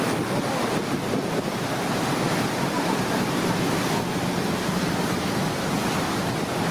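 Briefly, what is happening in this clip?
Steady rush of churning water in a moving boat's wake, with wind buffeting the microphone.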